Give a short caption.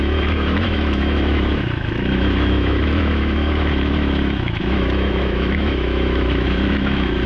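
Single-cylinder dual-sport motorcycle engine running steadily under way.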